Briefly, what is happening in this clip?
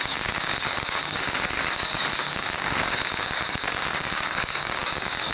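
Strings of firecrackers going off in a dense, continuous crackle of rapid bangs that does not let up.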